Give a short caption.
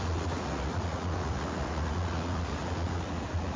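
Small ocean waves breaking and washing up a sandy shore in a steady surf wash, with wind buffeting the microphone as a constant low rumble.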